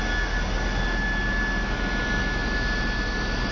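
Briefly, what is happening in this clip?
Helicopter in flight heard from inside the cabin.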